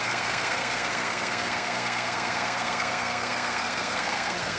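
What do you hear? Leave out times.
Old tractor's engine running steadily as the tractor works through deep mud.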